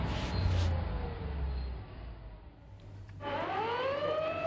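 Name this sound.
siren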